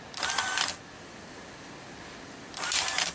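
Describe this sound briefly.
Aurex Toshiba PC-X6AD cassette deck's tape transport.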